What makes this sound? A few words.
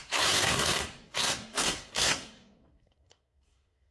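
impact wrench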